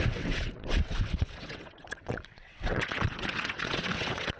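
Ice water sloshing and splashing right against a GoPro's housing as its wearer plunges through an ice bath, with muffled knocks in the first second and a burst of louder splashing about three seconds in.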